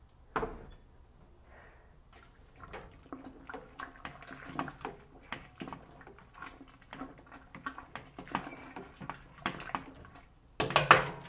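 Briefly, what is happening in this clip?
A metal spoon clinking, knocking and scraping inside a stainless steel brew kettle as sugar is stirred into the wort. Scattered knocks run throughout.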